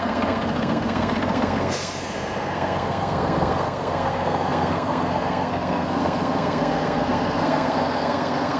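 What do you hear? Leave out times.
Cummins 6.7 inline-six turbodiesel in a shuttle bus idling steadily.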